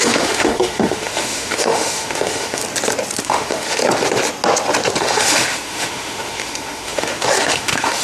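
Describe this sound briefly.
Cardboard packaging and plastic-bagged accessories being handled during unboxing: irregular crinkling and rustling, with light taps and clicks as items are set down on a table.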